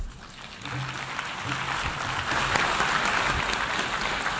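Audience of assembly delegates applauding at the end of a speech, starting up about a second in, then swelling and holding steady.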